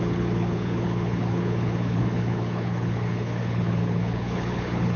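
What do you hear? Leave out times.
Diesel engine of a 2015 Bobcat S510 skid steer running at a steady speed while its hydraulic loader arms raise and lower the bucket. The hum holds even throughout, with a few brief dips.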